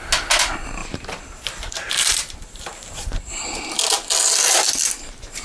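Short rustles, scrapes and clatters as the folding scooter's plastic parts and rubber floor mat are handled, the longest and loudest about four seconds in.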